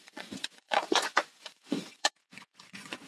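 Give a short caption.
Plastic shrink wrap being peeled by hand off a cardboard board-game box: scattered crinkles and light taps.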